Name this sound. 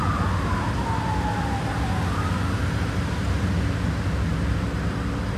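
siren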